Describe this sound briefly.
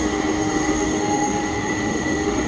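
Boeing 747-400 LCF Dreamlifter's turbofan engines running at idle during pushback by a tug, a steady whine of several held tones over a constant rushing noise.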